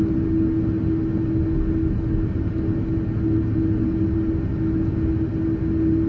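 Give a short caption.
Airliner cabin noise during taxi: a steady rumble of the jet engines at low thrust and the cabin air, with one constant hum-like tone. It holds an even level with no spool-up.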